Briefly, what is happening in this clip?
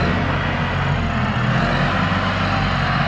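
John Deere 5065E tractor's diesel engine running under load while pulling a seven-disc plough.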